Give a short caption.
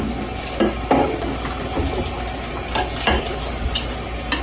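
Dishes being washed by hand: plates, pots and cutlery clinking and clattering against each other in scattered knocks.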